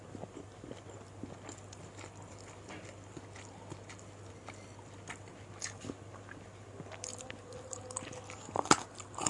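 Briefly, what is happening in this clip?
Close-miked mouth sounds of eating fried gourami, rice and raw leafy greens by hand: chewing, biting and small crunches with wet clicks.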